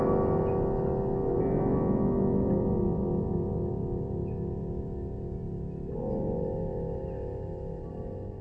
Soundscapes > Other
Text-AeoBert-Pad-05
A homemade elecric aeolian harp set up during a storm in Midlothian Scotland. These are some of the highlights from a 12 hour recording the reflect the violence and strength of the storm we had. The harp was set up on the roof of a shed and bore the brunt of the storm.